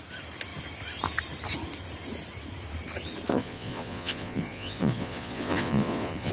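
Scattered faint clicks and knocks at irregular intervals over a quiet background, with the sharpest ones about three and three and a half seconds in.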